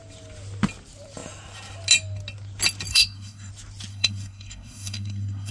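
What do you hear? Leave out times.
Metal clinks and taps from handling a gas riser fitting as it is pushed onto yellow polyethylene gas pipe.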